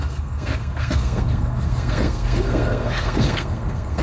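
Cardboard boxes of heavy books being moved about, with a sharp knock about a second in and scuffing, over a steady low rumble.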